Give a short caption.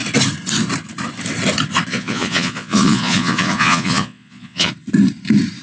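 Cardboard packaging being opened and handled: irregular scraping, rustling and light knocks as box flaps are opened and the contents are slid out.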